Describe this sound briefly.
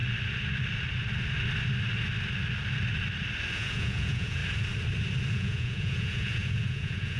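Motorcycle cruising at a steady pace: its engine runs evenly under a heavy rush of wind over a helmet-mounted camera.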